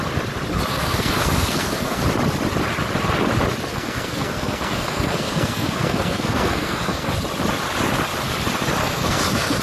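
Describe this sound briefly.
Rough ocean surf breaking and washing up the beach, with wind buffeting the microphone.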